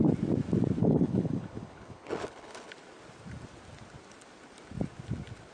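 Wind buffeting the microphone in gusts for about the first two seconds, then a quiet outdoor background with a faint tick and a few soft knocks near the end.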